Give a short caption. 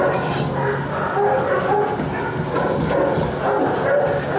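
Several dogs barking and yelping in a shelter kennel, short calls overlapping in a continuous din.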